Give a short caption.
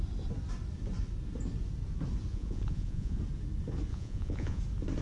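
Footsteps on a wooden plank walkway, irregular knocks over a steady low rumble.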